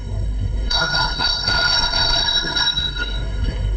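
A small bell jangling with quick repeated strokes for about three seconds, starting about a second in, then dying away.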